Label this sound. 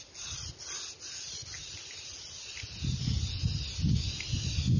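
spray can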